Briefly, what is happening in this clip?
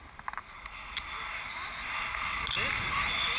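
Wind rushing over the microphone during a paraglider flight, a steady rumble and hiss, with a few sharp clicks scattered through it.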